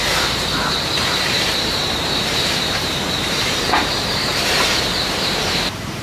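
Steady, high-pitched drone of insects with rural background noise, cutting off suddenly near the end. A soft tap of a wooden spoon a little past halfway.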